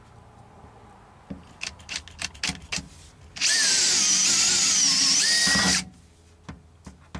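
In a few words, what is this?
drill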